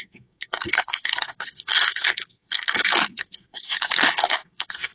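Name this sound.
card pack wrapper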